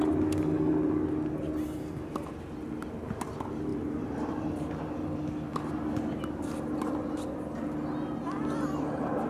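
Tennis ball being served and rallied: a series of short, sharp pops as rackets strike the ball and it bounces on the hard court. Under them runs a steady low drone, like an engine running nearby.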